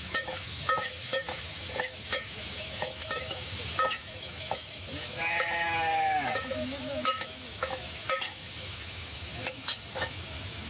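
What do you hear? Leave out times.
A metal ladle stirring and scraping a pot of potato curry cooking over a wood fire: frequent clinks and knocks against the pot over a steady sizzle.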